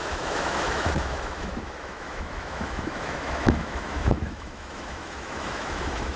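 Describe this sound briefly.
Shallow stream running over stones, a steady rushing that swells and eases. A few sharp knocks from the mountain bike against rocks come through it, with wind rumbling on the microphone.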